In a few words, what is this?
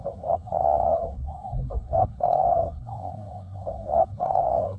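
dove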